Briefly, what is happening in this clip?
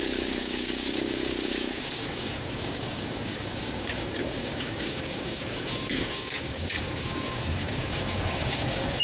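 Hand sanding of a car's painted body panel: repeated rubbing strokes of an abrasive pad on the BMW's door and quarter panel.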